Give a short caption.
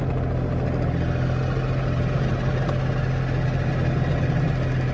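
A 2005 John Deere mini excavator's diesel engine running as the machine backs up in two-speed mode.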